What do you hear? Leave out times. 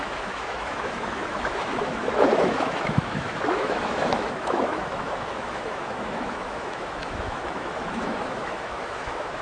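A small, shallow stream flowing, a steady rush of running water.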